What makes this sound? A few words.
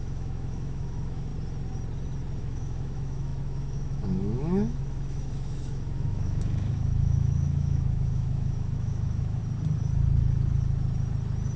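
car engine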